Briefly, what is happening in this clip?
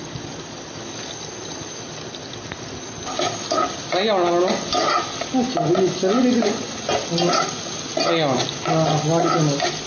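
Small onions sizzling in hot oil in a pot.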